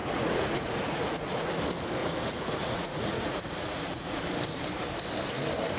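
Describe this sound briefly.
Standard gauge tinplate toy trains running on three-rail track: a steady rolling rumble of wheels and motors with frequent light clicks.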